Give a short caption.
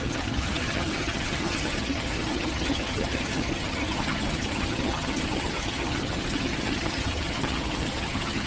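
Fountain water splashing and trickling steadily.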